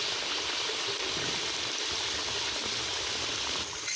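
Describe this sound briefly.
Egg and radish curry simmering in a large metal wok with a steady hiss.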